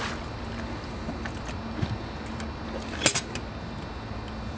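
The lid of a floating wooden fish-holding box is shut, with one sharp clack about three seconds in, over the steady wash of river water.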